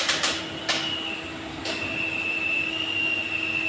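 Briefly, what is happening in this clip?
CNC lathe running with its chuck spinning as the turning tool is brought up to touch off on the face of the spinning workpiece.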